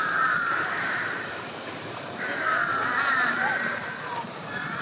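Crows cawing in harsh, slightly falling calls: a long bout at the start, another about two and a half seconds in, and a shorter one near the end.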